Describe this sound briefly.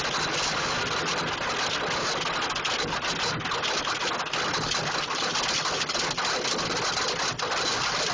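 Hailstorm: hailstones pelting down in a dense, steady clatter of countless small impacts.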